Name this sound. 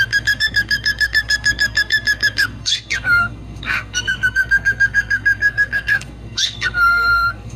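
cockatiel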